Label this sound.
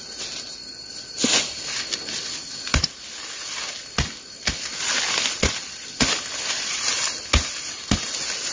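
sickle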